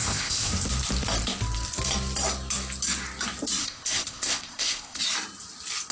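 Perforated metal ladle scraping and stirring around an aluminium kadai in repeated short strokes, while cashews, chana dal, urad dal and curry leaves sizzle in hot oil: the tempering being fried for rava khichdi.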